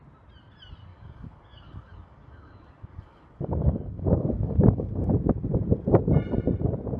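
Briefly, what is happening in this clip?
Birds calling.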